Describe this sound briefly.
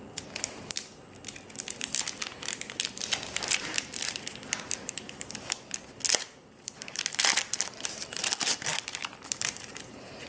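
Foil wrapper of a Pokémon booster pack crinkling and tearing as it is opened by hand, in many irregular crackles.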